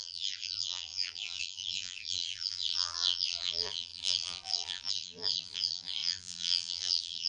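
A continuous chorus of many small birds peeping and chirping. The short, high, falling chirps come several a second and overlap, without a break.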